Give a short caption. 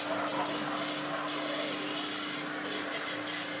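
Loud, steady machine noise.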